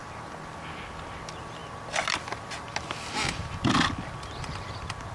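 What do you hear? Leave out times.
Handling noise of a GAMO Socom 1250 break-barrel spring-piston air rifle being closed after cocking and loading and brought onto its shooting rest.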